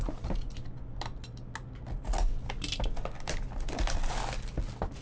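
Shrink wrap on a cardboard trading-card box being slit with a box cutter and pulled off, with plastic crinkling and scattered clicks and scrapes of the box being handled. The loudest crackle comes about two and a half seconds in.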